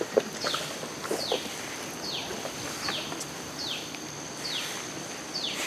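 Tropical forest ambience: a high, falling call repeated over and over, about one every three-quarters of a second, over a steady high-pitched insect drone. A few soft knocks and rustles come through lower down.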